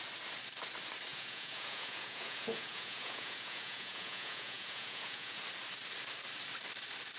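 Food frying on a flat-top griddle: a steady sizzling hiss, with a few faint clicks.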